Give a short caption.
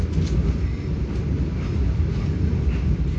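Passenger train heard from inside a coach while moving slowly through a station yard: a steady low rumble of the running train.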